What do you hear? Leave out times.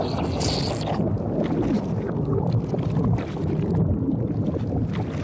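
Slow-motion replay of a can of polyurethane construction foam exploding inside a microwave: a drawn-out low rumble full of crackles and ticks as the foam and debris fly out.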